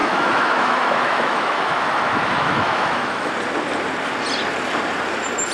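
Steady rush of passing road traffic, easing slightly over a few seconds, with two faint short high chirps near the end.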